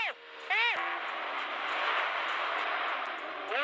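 Sport motorcycle engine revved hard twice in quick succession, each rev sweeping up in pitch, holding briefly and dropping away, followed by a steady rush of wind and road noise at speed.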